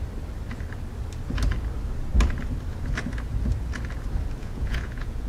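Screwdriver working the clamp screw of a battery-cable connector in a plastic switch housing: scattered light clicks and taps at uneven intervals, the loudest about two seconds in.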